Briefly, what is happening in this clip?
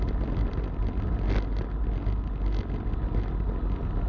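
Wind buffeting a bicycle-mounted action camera's microphone at road-riding speed of about 35–40 km/h, a steady heavy rumble, with the bike's tyres running on the road and scattered short clicks and knocks.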